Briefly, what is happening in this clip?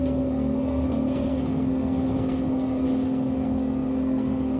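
Irisbus Citelis 18 articulated bus with an Iveco Cursor 8 natural-gas (CNG) engine running steadily, its hum holding one pitch.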